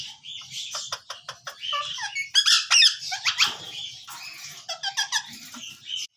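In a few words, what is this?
parakeet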